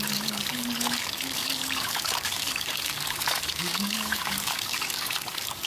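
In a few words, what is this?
water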